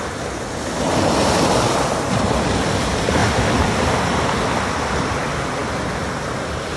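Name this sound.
sea waves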